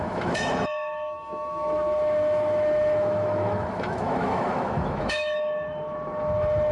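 Church bell struck twice, about half a second in and again a little past the middle. Each strike rings on, its hum sustained between strikes.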